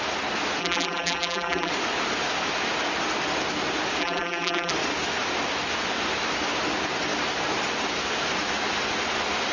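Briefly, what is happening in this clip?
Steady hiss of the air conditioning and running noise inside the lower deck of a moving Alexander Dennis Enviro 400 double-decker bus, with the engine's faint hum coming and going underneath.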